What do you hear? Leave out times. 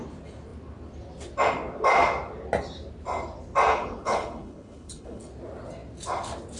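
A dog barking in three runs of several barks each, with pauses between.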